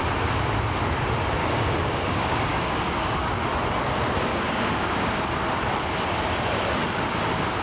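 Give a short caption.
Jet airliner engines at high power on a takeoff roll.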